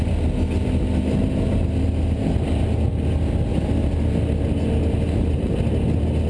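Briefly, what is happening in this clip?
Motorboat engine running steadily at slow cruising speed, a constant low drone.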